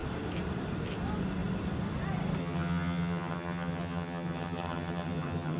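Outdoor street ambience: indistinct voices over a steady low hum of vehicles, the hum swelling briefly about two and a half seconds in.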